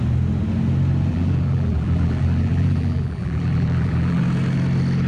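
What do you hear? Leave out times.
Leopard 2A4 main battle tank driving past, its V12 diesel engine running loud and steady, with small shifts in pitch as it moves.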